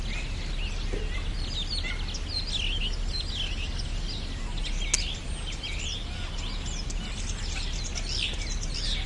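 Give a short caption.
Spring birdsong.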